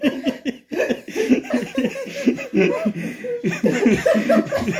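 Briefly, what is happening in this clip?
People laughing hard in long bursts, broken by a few brief pauses.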